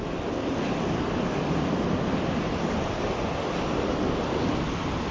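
Gulf surf breaking and washing up the sand in a steady rush, with wind buffeting the microphone.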